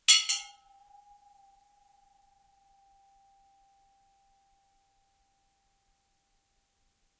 METLImpt Sai Weapon Foley Long Ring, Harmonics
I recorded my Sai to get a variety of metal impacts, tones, rings, clangs and scrapes.
impact, metal, strike